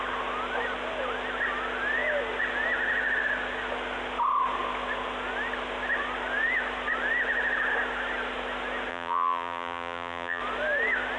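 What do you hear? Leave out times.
Night animal calls.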